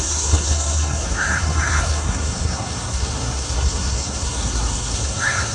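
Crows cawing, two quick caws about one and a half seconds in and two more near the end, over a steady chorus of insects. The crows are calling at a hawk, which they don't like.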